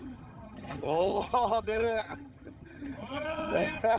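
Voices calling out on a fishing boat, loudest from about one to two seconds in, over a steady low rumble of the boat at sea.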